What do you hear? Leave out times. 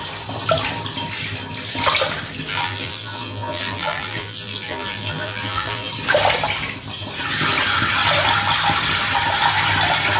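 Water running from a spray-head sink faucet into a steel basin.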